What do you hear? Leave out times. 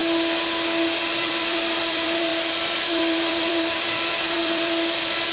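Mini CNC router spindle running steadily with a high whine as a 4 mm wood-router bit mills a relief carving into a wooden board.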